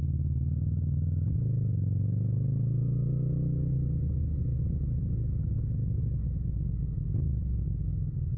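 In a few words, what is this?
motorcycle engine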